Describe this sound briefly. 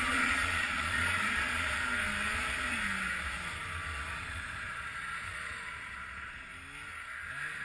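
Snowmobile engine revving up and down as it rides through powder, over a steady rushing noise.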